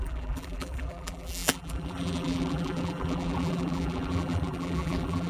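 A vehicle's low rumble, with a sharp click about one and a half seconds in; then the rumble grows louder and a faint steady whine comes in.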